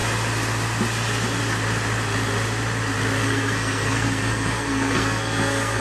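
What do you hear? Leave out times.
Hyundai excavator's diesel engine running steadily.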